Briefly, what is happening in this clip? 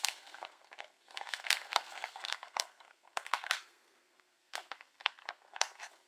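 Clear plastic packaging bag crinkling and rustling in irregular bursts with sharp crackles, as hands handle it and pick at the plastic tag fastener pinning it to a cardboard hang tag.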